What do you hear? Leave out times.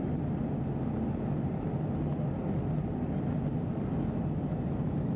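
Steady low roar of engine and airflow noise inside the cabin of an Airbus A321 with CFM56 engines, with no change in pitch or level.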